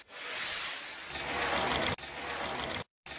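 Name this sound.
whoosh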